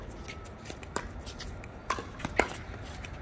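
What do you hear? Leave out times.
Pickleball rally.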